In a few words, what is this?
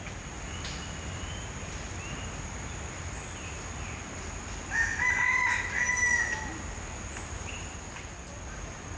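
rooster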